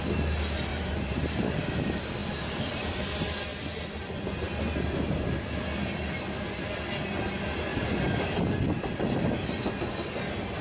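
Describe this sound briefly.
Norfolk Southern freight train rolling along the track: a steady rumble of rail noise with scattered wheel clatter.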